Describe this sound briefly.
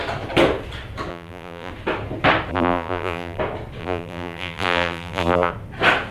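Irregular knocks and clatter from offscreen, like drawers or cupboard doors being opened and shut, in a small room.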